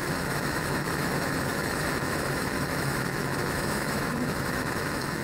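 Bunsen burner's roaring blue flame, a steady rushing rumble. There is a brief high click just after the start.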